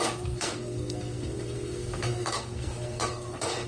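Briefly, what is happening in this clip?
A metal spatula scraping and clinking against an aluminium wok as chopped garlic sizzles in oil, with a steady low hum underneath. The garlic is stirred non-stop so it browns evenly without burning.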